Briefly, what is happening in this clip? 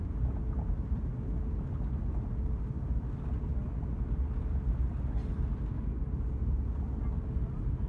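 Cabin noise of an Airbus A350 taxiing: a steady low rumble from its Rolls-Royce Trent XWB engines at low taxi power, with a steady mid-pitched hum running through it, heard from inside the passenger cabin.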